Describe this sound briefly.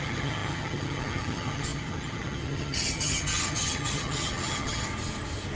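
Freight train passing close by: a steady low rumble of the cars.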